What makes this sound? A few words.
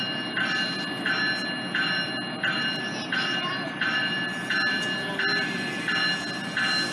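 train bell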